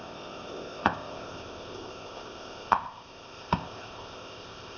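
White spatula knocking against a green nonstick frying pan three times while turning frying plantain slices, the second knock the loudest, over a steady hiss.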